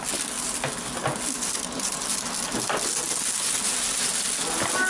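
Eight-month-old British Shorthair cat chattering: a rapid run of clicking jaw-chatter broken by a few short chirps, the loudest about three seconds in. A brief pitched chirp comes near the end.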